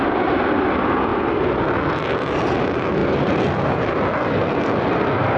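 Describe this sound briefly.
Jet noise of a Mitsubishi F-2B fighter's single General Electric F110 turbofan as the jet passes in a banked turn.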